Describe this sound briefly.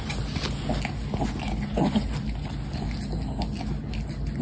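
Bichon frisé greeting its owner excitedly: faint snuffling and light clicks on a wooden floor.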